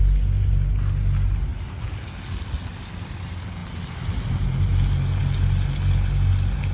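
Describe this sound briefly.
Batter-coated chicken drumsticks deep-frying in hot soybean oil: a steady sizzling and bubbling. A low rumble runs under it for about the first two-thirds and cuts off suddenly.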